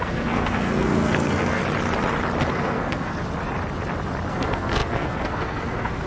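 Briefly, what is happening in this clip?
Strong wind buffeting the microphone of a camera on a moving cruiser motorcycle, with the motorcycle's engine running underneath at road speed.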